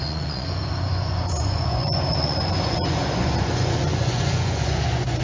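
Caltrain commuter train of bilevel coaches passing, with a thin high wheel squeal that fades out about four seconds in. Underneath runs the steady low hum of the diesel locomotive pushing at the rear, which grows louder about two seconds in as it draws level.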